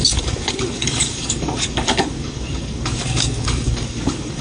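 Metal parts of a Strut Pro cutless-bearing puller kit clinking and knocking as they are picked out of a hard plastic tool case. There are a few sharp clinks near the start, then scattered lighter ones.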